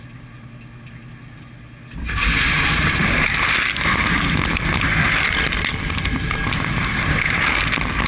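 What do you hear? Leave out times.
A dishwasher's motor hums steadily from inside the machine.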